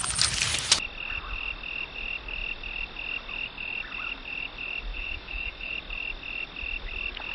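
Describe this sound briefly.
Outdoor animal chirping: a high, fast-pulsing insect trill early on.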